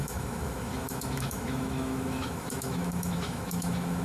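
Computer keyboard being typed on, sharp key clicks coming in short scattered bursts.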